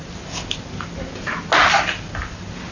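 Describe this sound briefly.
Moldable kinetic sand being scraped off a plastic cutter with a spatula and broken up by hand: a few short, crisp crunching and crumbling sounds.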